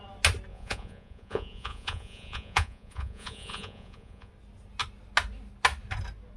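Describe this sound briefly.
Scattered, irregular sharp clicks and taps of hard plastic as the laptop's case and keyboard deck are handled and pried at the edges.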